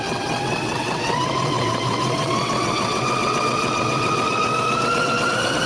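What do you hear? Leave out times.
Pfaff 230 sewing machine run by its new motor drive, speeding up smoothly from slow stitching to its top speed of about 1800 stitches a minute. A whine rises steadily in pitch throughout, and the running grows louder as it speeds up.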